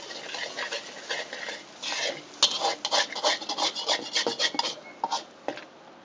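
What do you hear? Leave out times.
Metal spatula scraping and knocking against a wok as food is stir-fried, over a light frying sizzle.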